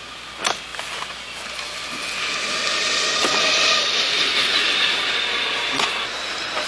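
A long-handled hoe chopping into frozen, snow-covered soil: three sharp strikes a couple of seconds apart, the middle one lighter, then a rougher scrape of the blade through earth near the end. A steady hiss swells in the middle.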